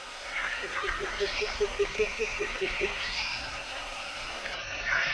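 Outdoor nature ambience: birds calling in swooping, rising-and-falling whistled phrases about every two seconds, over a faint steady insect drone. A low call of about a dozen even pulses, about five a second, runs through the first half.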